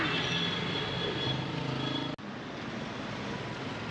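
Motor traffic with motorbike engines running and passing, some sliding in pitch; the sound breaks off sharply about two seconds in and goes on as a steadier street traffic hum.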